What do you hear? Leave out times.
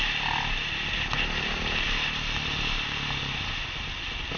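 Motocross dirt bike engines running and revving.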